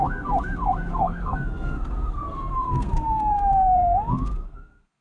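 Emergency-vehicle siren in fast yelp mode, sweeping up and down about three times a second. About a second in it switches to one long, slowly falling tone, which turns briefly upward before fading out near the end. A low noisy rumble runs underneath.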